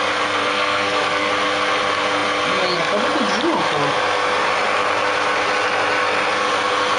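Hurom slow juicer running steadily, its motor giving a constant hum with a noisy whir as it presses vegetables.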